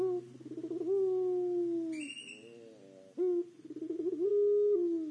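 Puter pelung, a long-voiced domestic Barbary dove, cooing twice. Each call is a short sharp note, then a trembling roll that rises into a long held coo and falls away at the end. A brief high chirp comes between the two calls, over a low steady hum.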